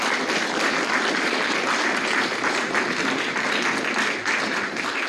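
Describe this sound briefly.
Audience applauding.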